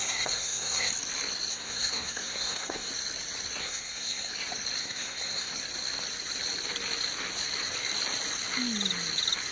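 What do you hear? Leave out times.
Forest ambience: a steady insect chorus of two continuous high-pitched trills, with a few short chirps scattered through it.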